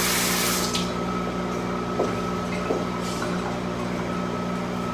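Kitchen faucet running into the sink and shut off about a second in, as hands are rinsed; a steady hum continues underneath.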